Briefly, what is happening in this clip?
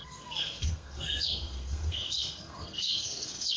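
Newborn kittens squeaking while nursing.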